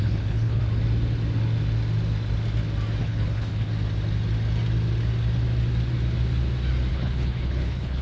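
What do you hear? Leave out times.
Engines of military vehicles in a slow-moving convoy, a Land Rover and a wheeled armoured scout car among them, driving past with a steady low drone.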